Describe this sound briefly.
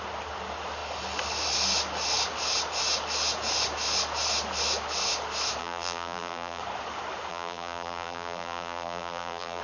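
Steady rushing of running water.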